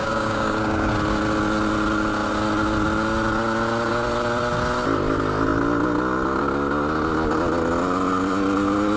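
1980 Suzuki RM125's 125cc two-stroke single-cylinder engine running under load as the bike is ridden. It holds a high, steady pitch, drops suddenly about four and a half seconds in, then climbs again toward the end. The owner thinks the rings are worn.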